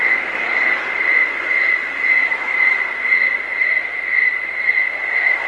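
A steady high chirring tone that pulses about twice a second, like crickets, over a faint hiss. Near the end a rush of noise swells up loudly.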